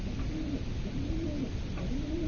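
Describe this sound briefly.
A bird calling in the background.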